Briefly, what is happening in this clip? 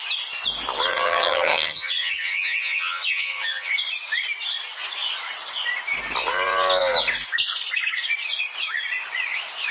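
Cows mooing.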